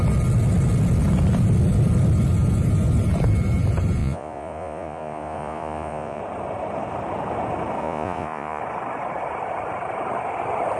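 Helicopter cabin noise, a loud steady low rumble from the rotor and engines. About four seconds in it cuts abruptly to a quieter, steady rushing noise.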